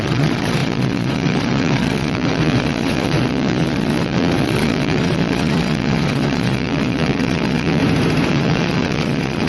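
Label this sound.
thresher engine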